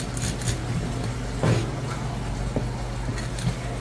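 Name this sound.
knife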